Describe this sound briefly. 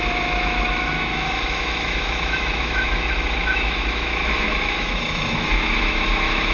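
Go-kart engine heard from onboard the kart at racing speed, its pitch rising and falling as it accelerates and slows, over a heavy low wind rumble on the microphone.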